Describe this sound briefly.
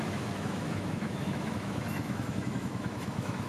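Sugarcane crusher's engine running steadily with a low, even hum. A few brief high-pitched tones cut in now and then.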